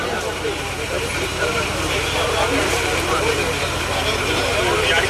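Background chatter of several people talking at once, with no single voice standing out, over a steady low hum.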